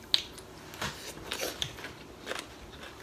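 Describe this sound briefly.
Eating sounds close to the microphone: soft chewing and crunching of food, with scattered light clicks of a fork and spoon against a plate.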